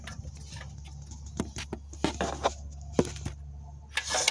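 Light metallic clicks and taps as a hand pushes open and handles the butterfly plate of a Camaro 6.2L V8's throttle body, over a low steady hum.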